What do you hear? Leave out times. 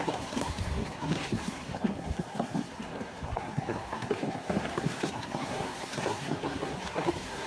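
Horses wading through a shallow, stony river: hooves splashing and sloshing through the water.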